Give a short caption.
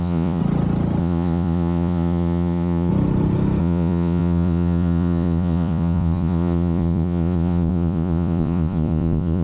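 Motorcycle engine running while the bike is ridden.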